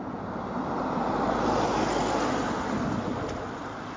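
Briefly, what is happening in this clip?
A car driving past on the road.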